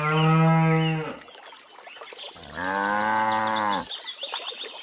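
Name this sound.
cow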